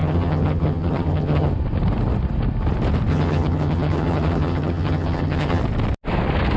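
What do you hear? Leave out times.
Wind rushing over the microphone and the steady running noise of a Shatabdi Express passenger train at high speed, heard from its open doorway.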